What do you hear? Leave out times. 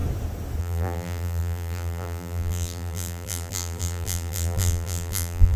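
Wooden pestle mashing boiled carrots in an earthenware bowl.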